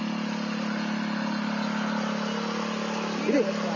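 Small engine of a single-wheel power weeder idling steadily, one even hum at a constant level.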